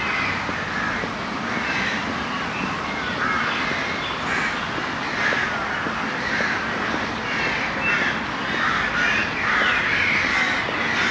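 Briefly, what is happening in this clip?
A large flock of crows cawing, many birds at once in a dense, continuous chorus of overlapping calls.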